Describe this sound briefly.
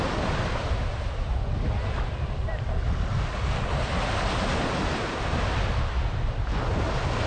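Small waves breaking and washing up onto a sandy beach.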